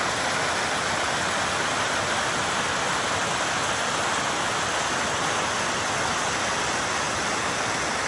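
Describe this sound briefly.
Mountain stream rushing over rocks.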